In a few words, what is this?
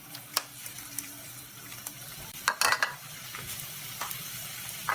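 wok cooking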